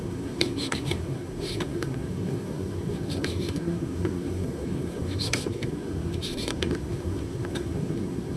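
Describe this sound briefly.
Small knife mincing raw meat on a miniature wooden cutting board.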